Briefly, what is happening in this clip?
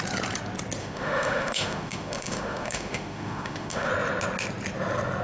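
Hands working on a smartphone during a display replacement.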